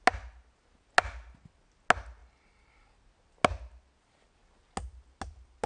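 Condor Bushcraft Parang chopping into a short log on a wooden stump to split it, the blade stuck in the log and both brought down together onto the stump. There are four heavy wooden chops about a second apart, then after a short pause three lighter, quicker knocks near the end.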